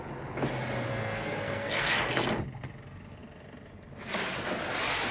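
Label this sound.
power window motor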